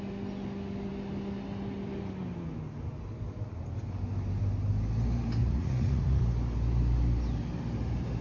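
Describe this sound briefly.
A motor vehicle engine running.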